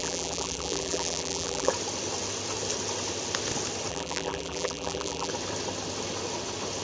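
Water in an aquaponics system running steadily, with a low pump-like hum underneath and a few faint ticks.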